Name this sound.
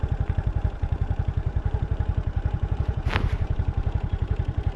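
engine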